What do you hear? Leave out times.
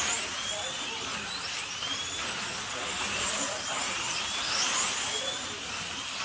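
Slot cars' small electric motors whining as they lap a multi-lane track.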